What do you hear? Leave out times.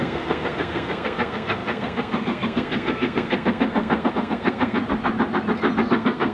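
A steam-hauled passenger train, the 4-6-2 locomotive 46233 Duchess of Sutherland with its coaches, running past with a fast, even clatter of wheels on the rails. The clatter slowly fades as the train draws away.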